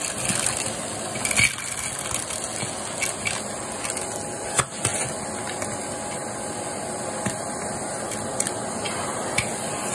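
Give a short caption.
Shark vacuum cleaner motor running steadily, with irregular clicks and rattles as small debris (beads, sequins, glitter) is sucked up.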